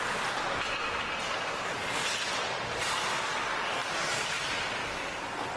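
Ice hockey rink noise: a steady hiss of skates cutting the ice and arena din, with a few brief scrapes and a low knock about five and a half seconds in as players battle along the boards.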